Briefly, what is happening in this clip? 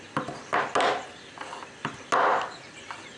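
Knife chopping a bar of milk chocolate into small pieces on a cutting board.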